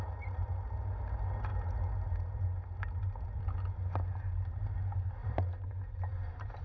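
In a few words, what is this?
wind noise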